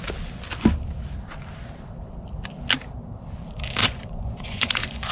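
Wrapping of a firewood bundle crinkling and rustling as it is handled and opened, in short bursts in the second half. A single sharp knock sounds about half a second in.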